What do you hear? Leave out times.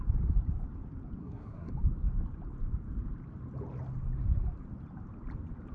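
Water lapping and gurgling against a kayak's hull, with wind rumbling on the microphone.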